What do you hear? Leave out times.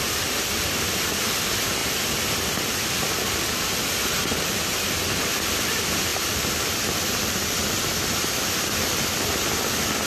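Waterfall's steady, even rush of falling water.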